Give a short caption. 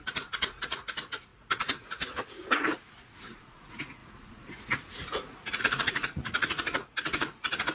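Quick light taps of a mallet on a steel letter-carving chisel, cutting letters into Welsh slate, with the scratch of chipped stone.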